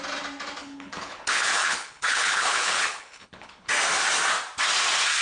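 A power tool run in four short bursts of about a second each, with a weaker stretch before them, while the snowmobile ski's carbide runner is being fastened. Each burst is a harsh noise with no clear pitch and starts and stops abruptly.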